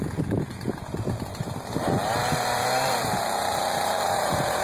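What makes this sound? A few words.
chainsaw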